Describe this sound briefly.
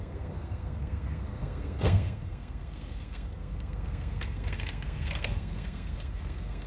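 Steady low rumble inside a stationary regional train carriage.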